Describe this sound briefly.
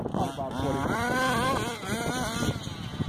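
Small nitro-fuelled engine of a remote-control car running as the car drives across a field, heard together with people's voices.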